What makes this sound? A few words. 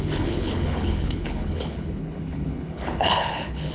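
fork and pan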